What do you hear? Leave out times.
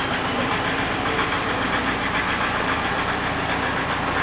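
Narrowboat's diesel engine ticking over at low speed with a steady, even beat.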